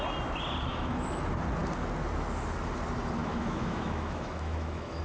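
GWR Class 165 Network Turbo diesel multiple unit approaching, its underfloor diesel engines giving a steady low drone that grows a little louder about three and a half seconds in. A few faint bird chirps sound near the start.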